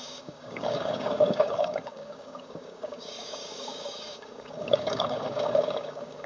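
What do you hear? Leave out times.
Scuba diver breathing through a regulator underwater: a high hiss on each inhale.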